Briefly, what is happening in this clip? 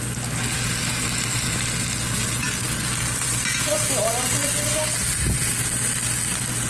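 Swordfish steak sizzling steadily in hot oil in a cast iron skillet.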